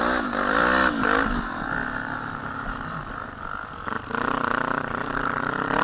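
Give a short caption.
Off-road vehicle engine being ridden hard over sand tracks, revving up and down again and again.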